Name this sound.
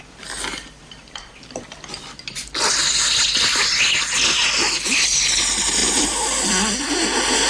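noodle slurping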